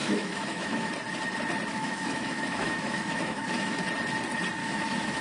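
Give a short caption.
Thermomix motor running steadily as it stirs a thick mix of melted chocolate, broken biscuits, fruit and nuts together, a steady whine over a low hum.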